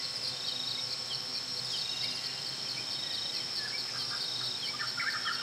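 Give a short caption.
Tropical rainforest ambience.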